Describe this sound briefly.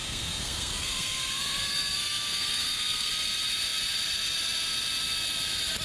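Zipline trolley's pulley wheels running along the steel cable with a whine that slowly rises in pitch as the rider speeds up, over a low wind rumble.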